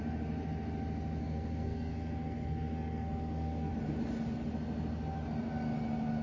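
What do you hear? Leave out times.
Heavy machinery engine running steadily on a construction site, a constant hum with a few fixed tones over a noisy rumble.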